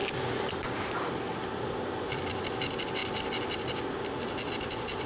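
A small hand tool scratching corrosion off a MacBook Air logic board in quick short strokes, starting about two seconds in after a few light clicks.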